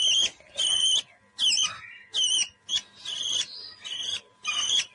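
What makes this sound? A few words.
budgerigar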